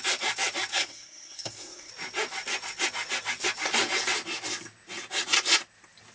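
Flat hand file rasping across hardened epoxy on a plastic camera mount in quick back-and-forth strokes, about five a second, with a pause after about a second and a short break near the end. The file is levelling the cured epoxy filler flat.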